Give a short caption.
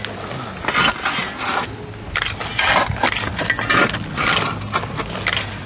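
Shovels scraping into dry, crumbly soil and tossing it into a planting hole.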